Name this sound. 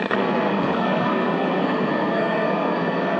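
television static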